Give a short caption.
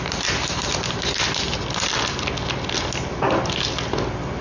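Small clear plastic zip-lock bag crinkling as gloved hands handle it and open it.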